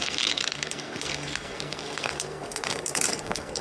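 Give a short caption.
Steady hiss of rain falling on a pond.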